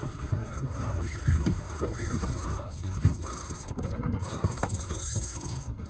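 Fishing reel ticking rapidly as a hooked mahi-mahi pulls on the bent rod, over a low rumble of wind and boat noise.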